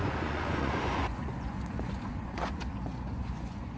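Outdoor street noise of road traffic, a car passing by, with a low rumble; the hiss stops abruptly about a second in, leaving a quieter low outdoor rumble with a few faint ticks.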